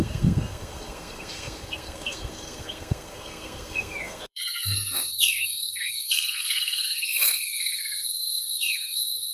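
Bush ambience with scattered bird chirps and a few low bursts of noise at the start. About halfway it changes abruptly to a dusk chorus: insects giving a steady high shrill at two pitches, with frog and bird calls over it.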